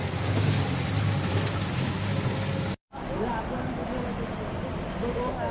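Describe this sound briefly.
Rushing water of a flooded stream.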